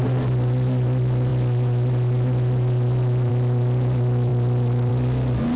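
2023 Chevrolet Corvette C8 Z06's flat-plane-crank 5.5-litre V8 running at a steady, fast idle just after start-up. Its pitch shifts near the end as the revs begin to move.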